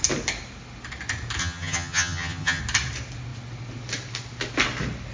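Ceiling fan pull-chain switches clicking as the light kit is switched off and the fan is started, followed by a scatter of smaller clicks. The Kenmore fan motor's steady low hum comes in about a second in and holds as the blades spin up.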